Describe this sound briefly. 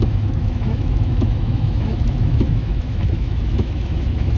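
Car interior noise while driving on a rain-soaked freeway: a steady low road rumble with the hiss of wet tyres and rain hitting the windshield.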